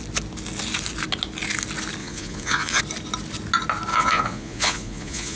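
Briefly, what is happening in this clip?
Glossy glitter slime being handled, stretched and pulled apart by hand.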